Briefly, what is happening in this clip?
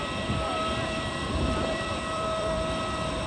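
Steady rush and constant high whine of a parked Airbus A320 airliner on the apron, several steady tones held over the noise.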